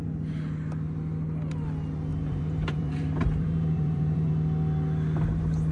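Power-operated soft top of an Aston Martin Vanquish Volante folding down, with a steady mechanical hum and a few sharp clicks from the roof mechanism, over the naturally aspirated 6.0-litre V12 idling.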